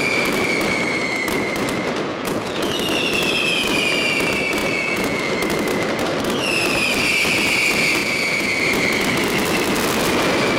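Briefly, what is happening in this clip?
Loud fireworks display: dense, continuous crackling and popping.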